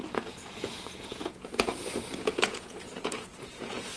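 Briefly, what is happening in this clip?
Chewing a hard cracker, with a run of irregular crunches and the crinkle of a thin plastic wrapper being handled.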